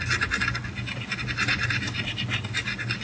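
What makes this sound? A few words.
scratch ticket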